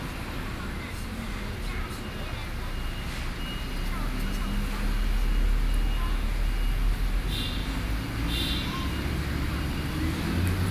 Taipei, Taiwan - in the park
Xinyi District, Taipei City, Taiwan